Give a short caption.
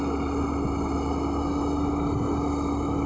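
LiuGong crawler excavator's diesel engine and hydraulics running steadily as it works, a continuous drone with a constant tone through it.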